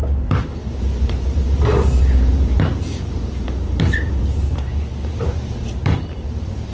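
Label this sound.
basketball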